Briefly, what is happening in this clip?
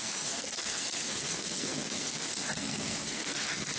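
Freezing rain and pea-sized hail falling in a thunderstorm, heard as a steady fine hiss with many small ticks.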